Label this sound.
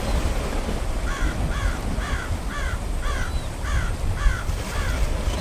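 crow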